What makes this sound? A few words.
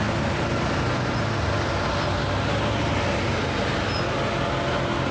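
car engine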